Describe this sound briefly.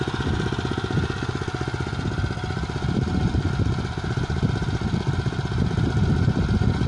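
Tractor engine running steadily under load while pulling a rotary tiller and a multi-row corn planter through dry soil.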